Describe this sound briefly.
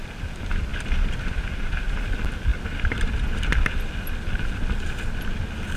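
Mountain bike riding fast down a dirt singletrack: wind rumbling on the camera's microphone, tyres on dirt, the bike rattling and clicking over bumps, and a steady high whir throughout.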